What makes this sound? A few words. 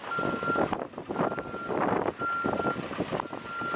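backup alarm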